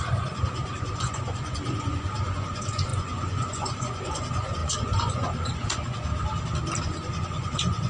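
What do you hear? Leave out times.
Close mouth sounds of eating with the fingers: chewing, lip-smacking and finger-sucking, heard as scattered wet clicks. Under them runs a steady low hum with a thin steady whine.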